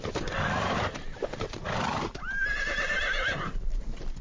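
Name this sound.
zebra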